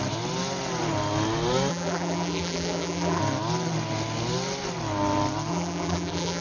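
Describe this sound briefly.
Kawasaki two-stroke string trimmer running at high throttle as its line cuts grass, the engine pitch rising and falling over and over. The spool is spinning and the engine running normally, the worn drive-shaft splines now packed out with a piece of wire.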